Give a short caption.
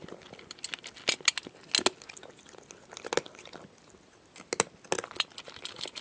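A cat chewing dry kibble.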